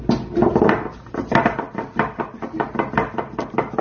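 Repeated sharp knocks and clacks, about three or four a second and irregular, of a block of ice being struck in a glass bowl to break loose the phone frozen inside it.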